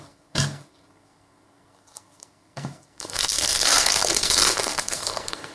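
Foil wrapper of a Select basketball hobby card pack being torn open: a dense, crinkly tearing and rustling lasting about two and a half seconds, after a few short rustles of the pack being picked up.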